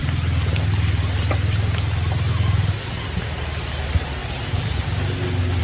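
Baitcasting reel being cranked on a lure retrieve: a steady low whirr of the gears, with a sharp click at the start.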